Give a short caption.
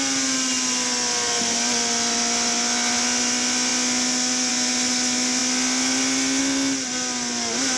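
Harris Yamaha racing motorcycle engine at racing revs, heard from on board. The note dips as the bike slows for corners and climbs again as it accelerates, with brief steps at gear changes, over a steady rush of wind on the microphone.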